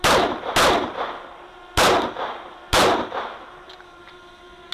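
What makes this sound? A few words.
pistol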